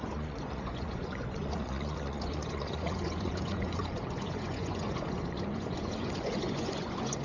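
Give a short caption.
Flowing water of a small stream, a steady rushing hiss.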